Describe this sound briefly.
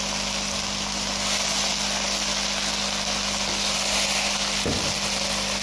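Saag greens (mustard greens, dill and spinach) sizzling steadily in hot oil in a clay handi as they are stirred with a wooden spatula, over a constant low hum.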